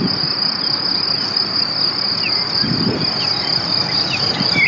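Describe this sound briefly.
Field cricket singing: a steady, finely pulsing high chirring that goes on without a break.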